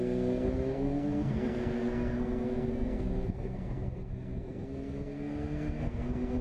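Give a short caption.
Suzuki Bandit 600's inline-four engine heard from on board while riding: revs climb in long rises and drop sharply several times as gears are changed or the throttle is closed, over steady wind noise.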